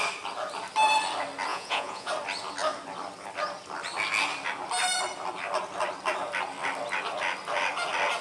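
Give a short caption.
A flock of flamingos calling: a dense, continuous chatter of many overlapping calls.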